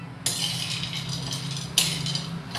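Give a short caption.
Metal spatula stirring roasting peanuts on an iron tawa.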